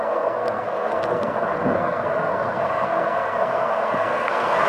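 A steady hum and rush of riding along an asphalt road on a bike. Near the end an oncoming pickup truck swells louder as it approaches.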